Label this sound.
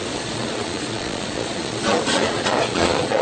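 kitchen clatter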